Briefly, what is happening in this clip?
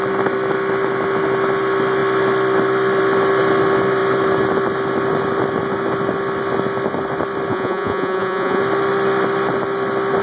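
Motorboat engine running steadily at towing speed, a constant drone with one strong steady tone, over the rush of the churning wake and some wind on the microphone.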